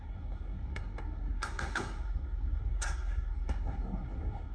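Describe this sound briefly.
Metal spoon clinking and scraping against a metal pan while a thick beef stew is stirred.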